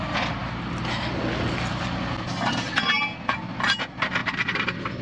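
Tow truck engine running steadily, with a run of sharp metal clanks and rattles, some ringing briefly, about two and a half to four and a half seconds in as steel wheel-lift parts are handled.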